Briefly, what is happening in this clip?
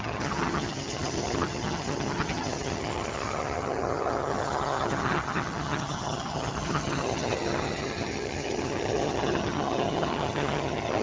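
Kamdhenu grain thresher, driven by an Eicher 485 tractor, running steadily as chickpeas are threshed: a continuous mechanical noise with no change in pace.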